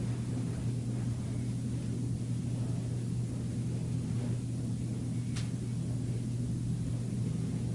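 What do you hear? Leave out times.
A steady low hum over a faint hiss.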